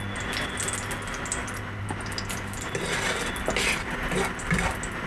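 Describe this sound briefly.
Hot mustard oil sizzling softly in a nonstick wok.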